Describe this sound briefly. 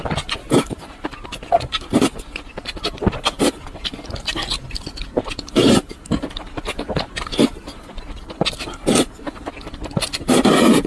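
Slurping and chewing of spicy noodles in broth: a string of short wet sucks and smacks.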